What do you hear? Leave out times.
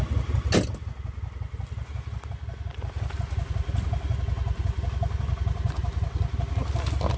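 Utility side-by-side (UTV) engine running steadily with a low, pulsing drone while the vehicle sits stuck in deep mud, with a few sharp knocks.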